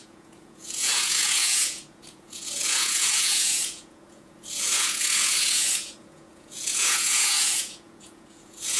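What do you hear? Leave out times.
A thin blade slicing through a block of dry green floral foam, one cut after another, about fifteen cuts in all.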